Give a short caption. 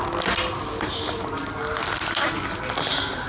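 Small cardboard Tomica toy-car box being handled and pried open by hand: irregular crinkling of the card with a handful of sharp snaps and clicks spread through.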